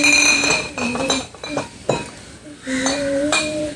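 A voice humming a few held notes that slide a little in pitch, in short spells with gaps between, with a bright ringing clink at the start and a sharp click about two seconds in.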